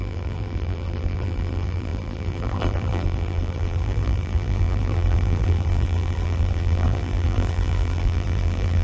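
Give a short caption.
JR Hokkaido H100 diesel-electric railcar approaching and pulling into the station.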